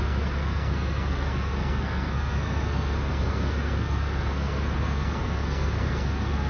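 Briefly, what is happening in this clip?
Steady low background rumble, with a few faint small clicks from tools and parts handled on the desk.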